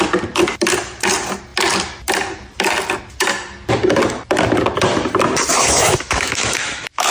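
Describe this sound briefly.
Plastic toiletries such as disposable razors and hairbrushes clattering, tapping and scraping as they are dropped and arranged in clear plastic drawer organizer bins, a rapid string of close-up knocks and rattles.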